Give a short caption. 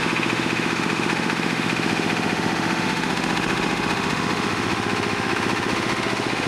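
Jiangdong ZH1135 37 HP single-cylinder diesel engine running steadily, driving a 31 kVA three-phase generator set.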